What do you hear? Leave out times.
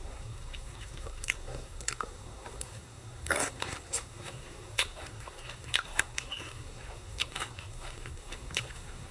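A person chewing and eating noodle soup, with many scattered sharp wet mouth clicks and smacks, over a steady low hum.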